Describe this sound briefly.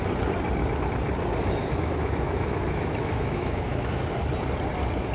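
Engine running steadily with a low, even rumble.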